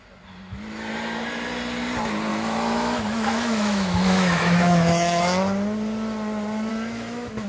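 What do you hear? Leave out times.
Rally car engines revving hard, the pitch climbing and dropping again and again through gear changes and lifts for corners.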